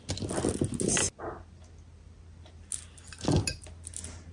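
Beads of a necklace clicking and clinking as it is handled, in a few short bursts with a sharp click about three seconds in.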